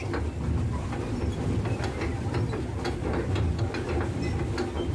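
Swan pedal boat's pedal and paddle drive running as it is pedalled: a steady low rumble with irregular sharp clacks from the mechanism.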